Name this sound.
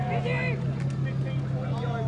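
truck engine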